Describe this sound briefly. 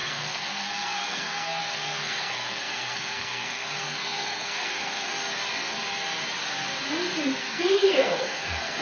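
Corded electric hair clipper running steadily as it cuts short buzzed hair.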